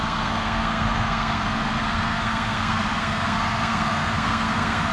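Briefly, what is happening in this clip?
Tractor engine running steadily as the tractor pulls a manure tanker across the field, growing gradually louder as it comes closer.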